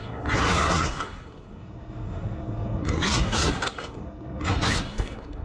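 FPV drone's motors and propellers surging in short throttle bursts, about five times, each a whine that sweeps up in pitch and falls back, over a steady rushing of air.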